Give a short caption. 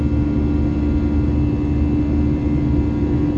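Airbus A321's jet engines and airflow heard from inside the cabin during the climb after takeoff: a steady drone with one strong hum and several fainter steady tones above it.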